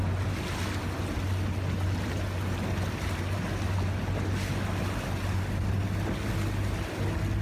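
Boat engine running with a steady low hum, under the wash of water and wind buffeting the microphone.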